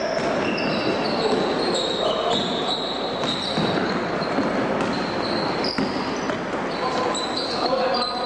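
Sounds of a basketball game in a gym hall: the ball bouncing on the floor, many short high squeaks of sneakers on the court, and players' voices.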